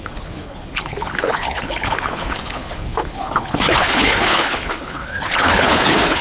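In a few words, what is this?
paddleboard water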